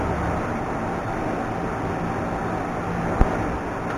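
Steady low rushing background noise, with one sharp click about three and a half seconds in as a camera is handled on a tripod head.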